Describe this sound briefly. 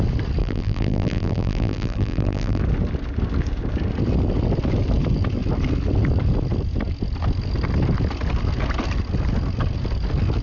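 Orbea Oiz mountain bike riding fast down a loose, rocky trail: wind buffets the microphone in a steady rumble while the tyres crunch over stones and the bike clatters constantly.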